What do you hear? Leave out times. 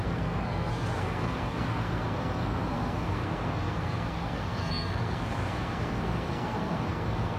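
Diesel locomotives of a distant approaching freight train: a steady low engine rumble, with faint high bird chirps now and then.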